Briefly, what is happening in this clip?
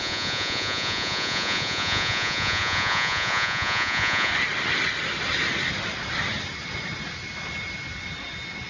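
Jet airliner engines running at high power.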